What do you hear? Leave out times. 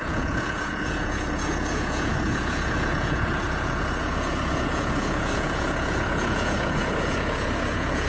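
Diesel engine of a tracked, remote-controlled hydraulic power pack running steadily, broken by three abrupt cuts between clips.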